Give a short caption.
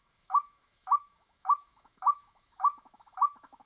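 White-breasted waterhen (ruak-ruak) call.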